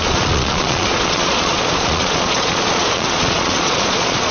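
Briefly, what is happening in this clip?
Heavy rain falling steadily, a dense even hiss of drops on water and leaves.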